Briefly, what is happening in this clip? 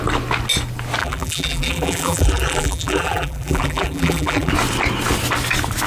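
Close-miked eating sounds: spicy instant noodles slurped and chewed, with chopsticks clicking against ceramic bowls and a metal baking tray in frequent short knocks.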